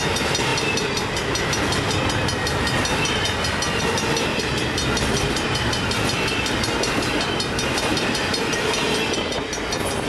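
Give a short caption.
Loaded double-stack intermodal well cars of a long freight train rolling past: a steady, loud rumble and clatter of steel wheels on the rail, with faint high squeals sliding down in pitch now and then.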